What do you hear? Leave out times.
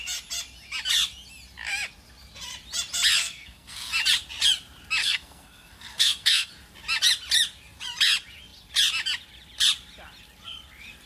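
Rose-ringed parakeets squawking.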